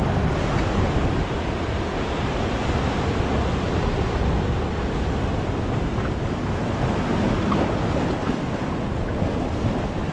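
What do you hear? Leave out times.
Ocean surf washing against a rocky shoreline, with wind buffeting the microphone in a steady low rumble.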